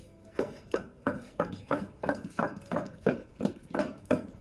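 Wooden pestle pounding cassava leaves in a wooden mortar: a steady run of dull thuds, about three a second.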